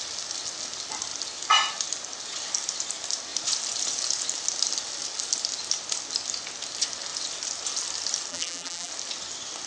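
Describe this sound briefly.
Pakora batter deep-frying in hot mustard oil in a kadhai: a steady high sizzle with scattered pops and crackles as more small lumps of batter are dropped in.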